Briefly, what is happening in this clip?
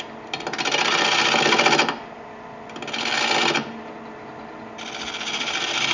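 Lathe gouge cutting the outside of a spinning wood bowl blank.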